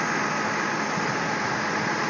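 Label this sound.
fire engine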